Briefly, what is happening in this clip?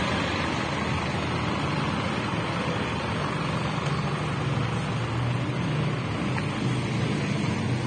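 Truck engine running with steady road and wind noise, heard from on board the moving truck.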